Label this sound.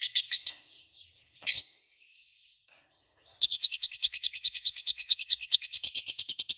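lovebird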